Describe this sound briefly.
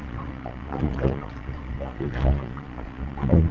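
Water slapping against a small fibreglass boat's hull several times, over a low rumble of wind on the microphone and a faint steady hum.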